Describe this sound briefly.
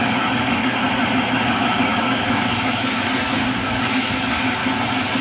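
Air spray gun hissing as it sprays thinner over the edge of fresh topcoat, melting the overlap into the original paint.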